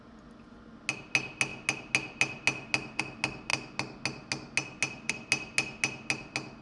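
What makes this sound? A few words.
hammer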